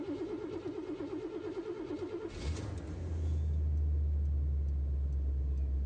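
Car engine being cranked by its starter for a few seconds, catching about two seconds in and then running with a steady low rumble.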